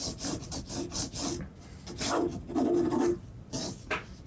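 Pencil scratching on drawing paper: a run of short, light sketching strokes, about two or three a second, with brief pauses between groups.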